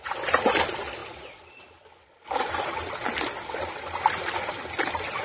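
Water trickling and running in a shallow stream, with a few short splashy clicks. It fades to almost nothing about two seconds in, then comes back steadily.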